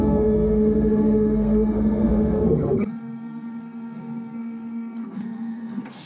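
Stepper motors of a homebuilt CNC plasma table whining in a steady pitched drone as the gantry moves the torch head. About three seconds in it drops suddenly to a quieter, thinner whine.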